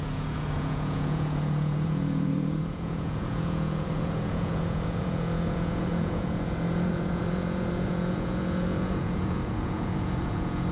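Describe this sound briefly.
Kawasaki Z650's parallel-twin engine running at steady cruising revs under way, with wind and road noise over it; the engine note shifts slightly a few times.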